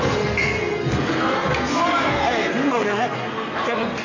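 Several people's voices talking and calling out indistinctly, echoing in a large gym hall.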